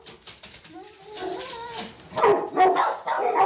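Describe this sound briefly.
A dog barking over and over in a long run of short pitched calls.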